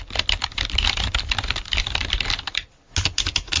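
A rapid, irregular run of light clicks and taps, pausing briefly about three seconds in, then a few louder clicks near the end.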